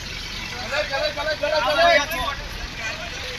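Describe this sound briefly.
A Force jeep's diesel engine runs at low speed, a steady low rumble.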